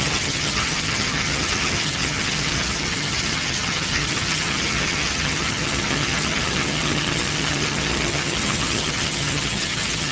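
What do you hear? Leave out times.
Steady wind rush over an outside-mounted camera microphone on a BMW 1M at track speed, with its twin-turbocharged straight-six engine and tyre noise running underneath.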